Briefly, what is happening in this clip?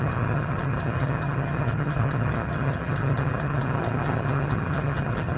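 Ultrasonic test equipment running, a function generator driving ultrasonic probes.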